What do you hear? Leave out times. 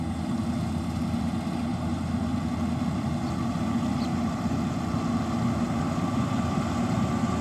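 Yanmar AG600A rice combine harvester's diesel engine running steadily while it cuts and threshes the crop, growing gradually louder as the machine approaches.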